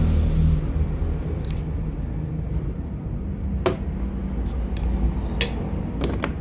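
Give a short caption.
Metal spoon and chopsticks clinking and scraping against a ceramic bowl of noodle soup, in scattered sharp clicks with softer stirring between, over a low steady hum.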